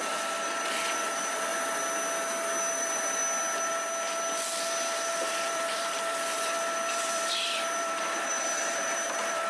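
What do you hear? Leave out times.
Vacuum cleaner running steadily with a whine, sucking up fragments of a broken car windshield, with a few faint ticks.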